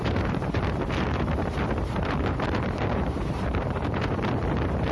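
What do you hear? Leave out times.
Wind buffeting the microphone of a phone held out of a moving passenger train, over the train's steady running noise on the track.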